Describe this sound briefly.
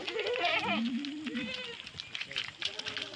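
A herd of goats bleating, several wavering calls overlapping one after another, with scattered short clicks among them.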